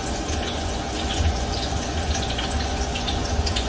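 Battered cauliflower pieces deep-frying in a saucepan of hot oil: steady sizzling and bubbling, with many small crackles.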